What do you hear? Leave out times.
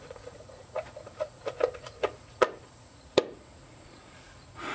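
Wheel center cap being handled and fitted onto the hub of an alloy wheel: a run of light clicks and taps.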